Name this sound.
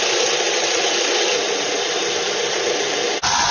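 belt grinder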